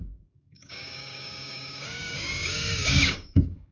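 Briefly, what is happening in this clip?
Einhell TE-CD 18/2 Li cordless 18 V drill-driver driving a long screw into a wooden beam. A few knocks come first as the bit is set.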